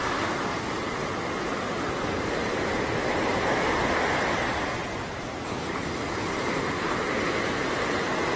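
Sea surf breaking and washing up a sandy beach: a steady rushing with slow swells in loudness and a brief dip about five seconds in.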